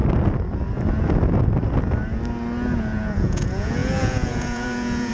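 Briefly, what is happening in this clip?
Polaris snowmobile's two-stroke engine pulling the sled through powder.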